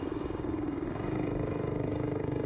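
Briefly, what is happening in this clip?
Minibike's Predator 212 single-cylinder engine running steadily under way.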